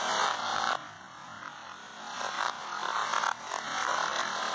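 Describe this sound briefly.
Small cardboard matchboxes clattering and tumbling against each other and the board as a stacked matchbox house collapses.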